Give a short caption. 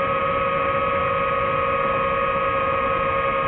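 DJI FPV quadcopter's motors and propellers humming steadily at a constant pitch.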